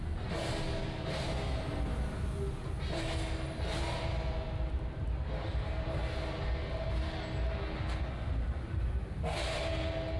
Shuidui St., Tamsui Dist. - Temple fair
temple fair, Fireworks and firecrackers